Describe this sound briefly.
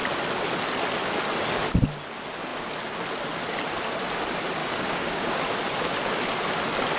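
Small mountain stream rushing and splashing over rocks, close by and steady.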